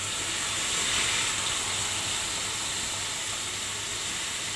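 Yogurt-marinated chicken pieces frying in hot oil in a kadhai: a loud, steady sizzle that swells about a second in and eases a little, with a wooden spatula stirring the pieces.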